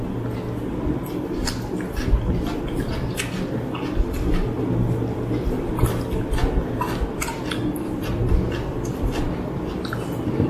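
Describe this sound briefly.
Eating by hand: irregular wet smacks and clicks of chewing and of fingers mixing rice and mutton curry on plates, over a steady low hum.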